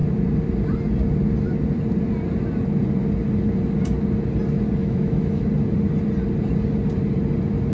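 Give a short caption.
Cabin noise of an Airbus A321neo taxiing after landing: a steady low rumble from the idling CFM LEAP-1A turbofan and the wheels rolling on the taxiway, with a steady hum running underneath.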